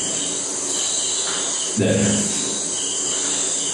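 Steady high-pitched insect chirring, crickets in the background. A short low voice sound comes about two seconds in.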